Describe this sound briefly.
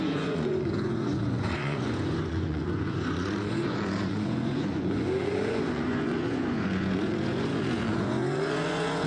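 A competition truck's engine revving hard and easing off over and over, its pitch swinging up and down repeatedly as it works through a tuff truck course.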